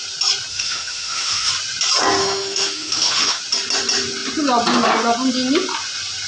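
Metal spatula scraping and stirring a thick masala paste around an aluminium kadai in repeated strokes, while the paste sizzles in the oil. The masala is being fried until the oil starts to separate from it.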